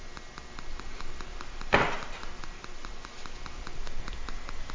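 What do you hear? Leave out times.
Hands handling a brake caliper bracket and its greased slide pins.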